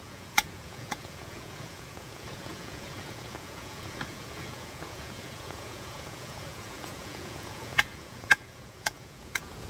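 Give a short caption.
Sharp knocks of a hatchet being struck on its back to split a small log on a chopping stump.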